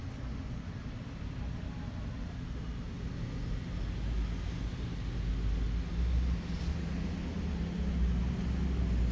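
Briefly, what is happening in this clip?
City street traffic.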